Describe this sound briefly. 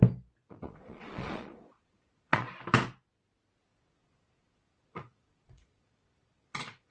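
Painting supplies being laid out on a wooden desk: short knocks and thuds in a few groups, with a brief scraping rustle between the first two.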